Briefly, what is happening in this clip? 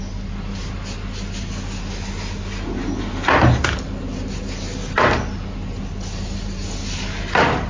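Chef's knife striking a wooden cutting board as it finishes each downward slice through watermelon rind.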